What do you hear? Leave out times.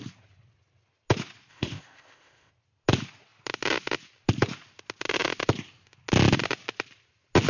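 Kimbolton Fireworks 'Razzle Dazzle' 49-shot 20 mm fireworks cake firing its last shots: a quick run of sharp launch pops and bursts, several trailing off in crackling.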